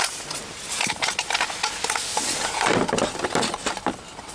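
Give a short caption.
Camping gear being handled on a folding table: bag rustling, clicks and metallic clattering as a camp stove burner is fitted to its gas canister and metal cooking pots are set out.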